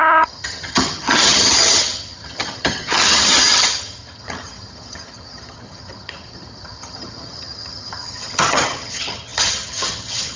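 Workshop noises from dismantling a car's front end: a power tool whirs briefly at the start, then come two short hissing bursts and a few knocks, and a single click near the end.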